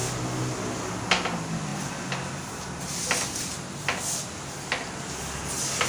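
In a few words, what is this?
billiard balls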